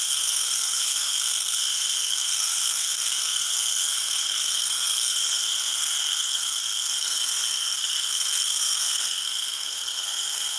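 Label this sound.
hose sprayer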